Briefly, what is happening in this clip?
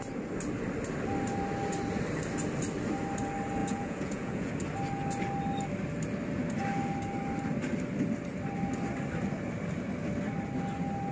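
Bulk cement hopper wagons of a freight train rolling past with a steady rumble and the click of wheels over rail joints.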